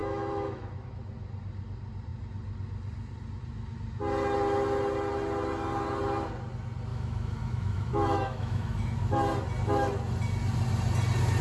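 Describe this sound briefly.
CSX diesel locomotive approaching with its multi-chime air horn sounding as a horn salute: two long blasts, a few quick short toots.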